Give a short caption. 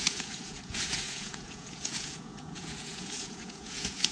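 Rustling and crackling of dry woodland debris (leaves and twigs) being disturbed, in irregular bursts with a few sharp snaps.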